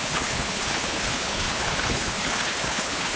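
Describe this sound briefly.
Steady rain falling, a dense even hiss.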